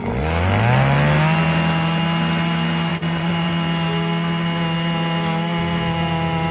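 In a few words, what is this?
ice auger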